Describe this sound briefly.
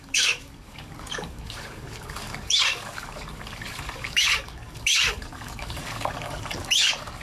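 Baby monkey squealing in short, high-pitched cries while it is held and washed in a basin of water.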